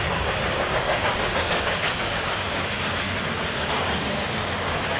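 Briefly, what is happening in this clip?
CN freight train's cars (tank cars, covered hoppers and boxcars) passing at about 39 mph: a steady loud rumble and rattle of steel wheels on rail.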